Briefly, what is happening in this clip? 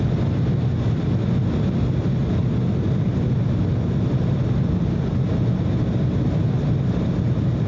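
Steady cabin noise inside an Embraer E190 airliner descending on approach: the even low rush of airflow and its GE CF34 turbofan engines, with a faint high whine held steady throughout.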